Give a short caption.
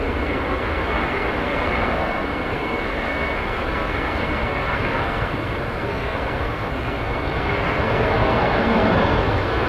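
Boeing 767-300ER airliner taking off, its twin jet engines at takeoff thrust with a thin steady whine over the noise.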